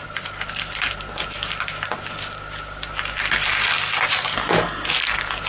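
Scissors snipping through a small plastic mailing bag with a few sharp clicks, then the plastic crinkling as the bag is pulled open, louder from about three seconds in. There is a single knock about four and a half seconds in as the scissors are set down on the cutting mat.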